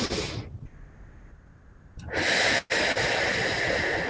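A woman's slow, deliberate deep breathing into a close microphone: a brief breath sound at the start, then, after a pause, a long exhale beginning a little over two seconds in.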